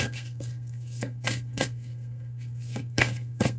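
A deck of tarot cards being shuffled by hand: a run of short, uneven snaps and flicks of card stock.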